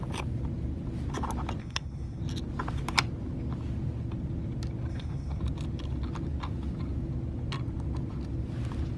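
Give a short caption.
Scattered small clicks and scrapes of screws being handled and driven with a small screwdriver into the plastic case of a Philips DigiTrak XT Holter monitor.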